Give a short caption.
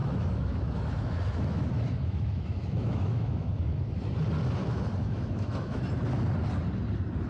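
Double-stack intermodal freight train's well cars rolling past close by: a loud, steady rumble of steel wheels on rail.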